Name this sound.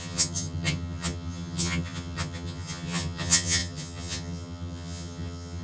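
tools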